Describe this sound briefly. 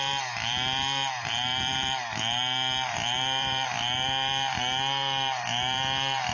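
STIHL chainsaw at high revs ripping lengthwise through a squared log.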